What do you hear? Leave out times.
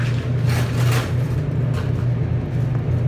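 Bathroom exhaust fan humming steadily under the rustle and tapping of styrofoam sheets and a crinkly plastic sheet being handled.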